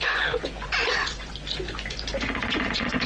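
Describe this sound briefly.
Messy eating sounds: wet slurping, smacking and munching in irregular short bursts.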